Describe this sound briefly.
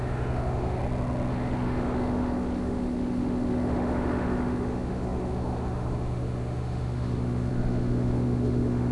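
Airplane flying past, a steady low engine drone.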